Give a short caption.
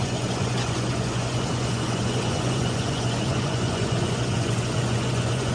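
Isuzu engine idling steadily, left running while the 4L30E automatic transmission is filled with fluid.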